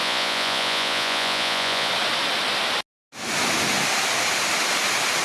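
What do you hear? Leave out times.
Waterfalls pouring over rocks into a mountain stream: a steady rush of falling water, broken by four brief silent gaps.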